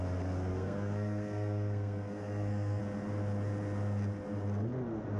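Kawasaki JS300 stand-up jet ski's two-stroke engine running at a steady cruising speed. Near the end the engine note drops as the throttle eases off, then starts to pick up again.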